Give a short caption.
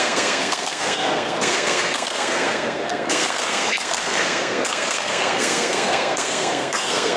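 Airsoft pistol firing quick strings of sharp shots, with short gaps as the shooter moves between targets.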